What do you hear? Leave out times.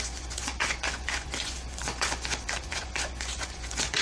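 A tarot deck being shuffled by hand.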